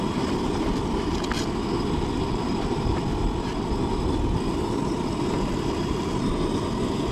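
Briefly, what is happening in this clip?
Steady wind rumble on the microphone over fish frying in oil in a pan on a portable gas burner, with a couple of light clicks.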